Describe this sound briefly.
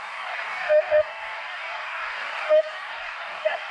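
Woodland birdsong.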